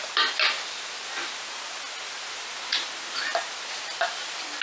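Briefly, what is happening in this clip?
Light, irregular clicks and taps from rolling out a papad on a wooden rolling board and lifting it off by hand.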